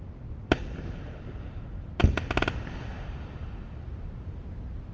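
Aerial fireworks shells bursting: one sharp bang about half a second in, then a bang followed by a quick rattle of crackling reports lasting about half a second near the middle, each echoing off the surrounding mountains.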